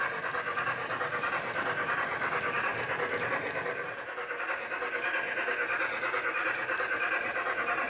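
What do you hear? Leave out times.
Digitrains steam sound on a model Flying Scotsman's DCC sound decoder, played through a bass-reflex speaker in the boiler and a megabass speaker in the tender. It gives rapid, even exhaust chuffs as the locomotive runs.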